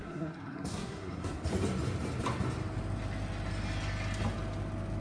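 Snack packing machine running: a steady motor hum with the dry rattle and rustle of fried chips moving around the stainless-steel spiral feeder bowl.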